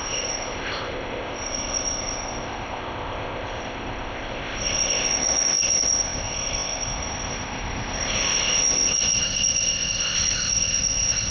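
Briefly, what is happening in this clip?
Two coupled Northern Class 144 Pacer diesel units squealing as they brake into the platform to stop.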